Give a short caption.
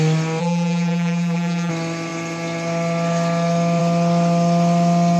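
Front-loading washing machine starting its wash cycle.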